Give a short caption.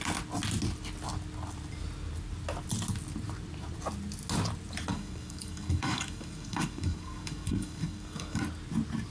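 Close-miked eating sounds: chewing, and tandoori chicken being torn apart by hand, with scattered sharp clicks and taps.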